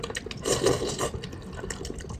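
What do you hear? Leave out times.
Chopsticks clicking and scraping on a plate of braised bream in sauce, with close-miked eating sounds: chewing and slurping.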